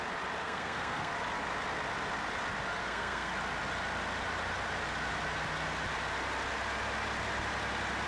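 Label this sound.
diesel engine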